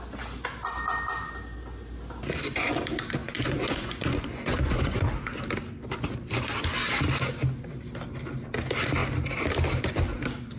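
A short bell-like metallic chime rings about half a second in. Then a plastic snack pouch of wasabi almonds is handled, crinkling and crackling in irregular bursts.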